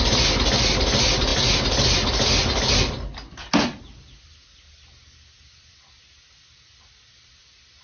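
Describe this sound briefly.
Home-built compressed-air engine running on shop air.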